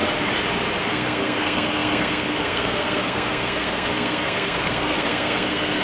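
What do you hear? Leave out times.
Ferry engines running and propeller wash churning the water.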